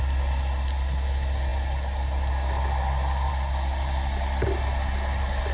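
Muffled underwater ambience heard through a waterproof camera housing: a steady low rumble with a faint hiss above it, and one brief soft knock about four and a half seconds in.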